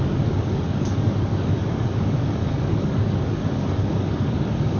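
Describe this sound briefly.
Steady cabin noise of an Airbus-family airliner taxiing, its engines running with a low rumble.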